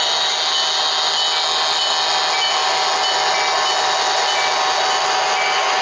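HO-scale model freight trains running on the layout's track: a steady whir of the locomotives' motors and wheels rolling over the rails.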